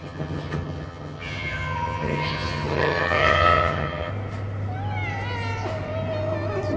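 Caged cats meowing, several drawn-out calls that slide up and down in pitch and overlap, loudest about two and a half seconds in, over a steady low hum.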